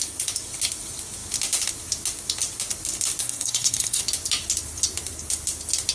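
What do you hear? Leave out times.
Cumin seeds crackling and popping in hot mustard oil.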